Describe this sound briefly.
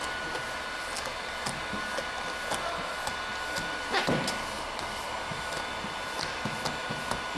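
Vinyl wrap film crackling and popping as it is stretched and handled over a car body panel.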